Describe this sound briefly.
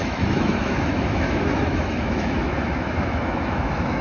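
Freight train cars rolling along the track, a steady low rumble mixed with wind buffeting the microphone.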